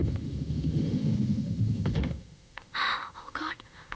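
A low rumbling thud that lasts about two seconds and stops abruptly, then a brief soft breathy sound about three seconds in.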